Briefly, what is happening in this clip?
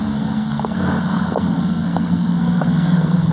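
Siberian kitten purring very loudly and steadily as its head and cheek are stroked.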